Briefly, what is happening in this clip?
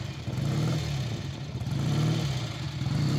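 1961 Norton Navigator's 350 cc parallel-twin engine running.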